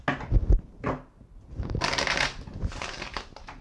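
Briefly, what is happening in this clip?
A deck of dragon oracle cards being shuffled by hand, hand to hand, in several short bursts with brief pauses between.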